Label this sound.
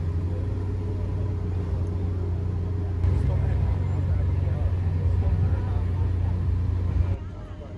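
car engine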